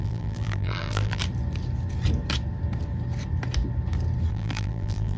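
A stack of Topps baseball cards being handled and flicked through: irregular soft clicks and a brief papery rustle about half a second in as cards slide against each other, over a steady low hum.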